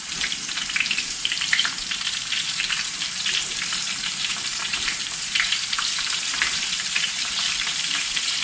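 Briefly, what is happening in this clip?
Battered perch pieces frying in hot vegetable oil in a pan.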